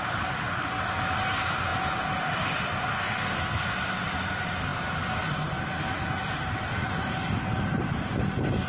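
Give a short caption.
Turbofan engines of a Lion Air Boeing 737 running at taxi power as the jet turns on the runway: a steady jet whine with a high whistle over a broad rush of noise.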